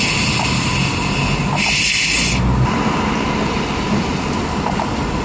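Carbonation hissing out of a large plastic soda bottle as its screw cap is twisted loose: a loud hiss dies away at the start, then a second, shorter hiss comes about one and a half seconds in, lasting under a second. A faint low hum and a few small clicks lie underneath.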